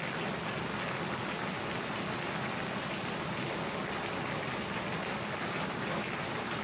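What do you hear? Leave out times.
Udon broth boiling in an aluminium foil pan on a portable gas cassette stove: a steady, dense bubbling and crackling patter.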